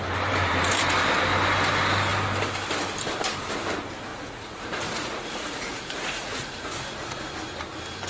cologne, ubierring, sparkasse, automatenraum
soundmap cologne/ nrw
sparkasse morgens, automatenraum, menschen und maschinen
project: social ambiences/ listen to the people - in & outdoor nearfield recordings
26 May 2008, ~19:00